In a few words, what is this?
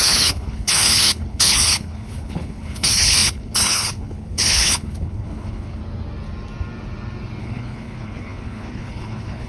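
spray finish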